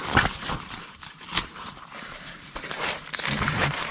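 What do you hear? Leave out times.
Plastic bags crinkling and rustling as they are handled and shifted, with a few sharp knocks and clicks among them.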